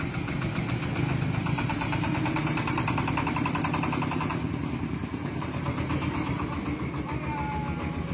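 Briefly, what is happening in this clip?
Single-cylinder diesel engine of a homemade three-wheeled công nông tractor-truck chugging steadily with a rapid even beat as it pulls a trailer loaded with concrete posts past.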